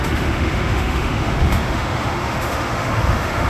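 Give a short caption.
Steady outdoor background noise with a low rumble, like distant road traffic, and a few faint clicks.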